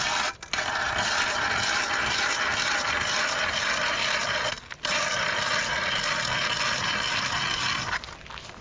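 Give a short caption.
Hand ice auger boring into lake ice.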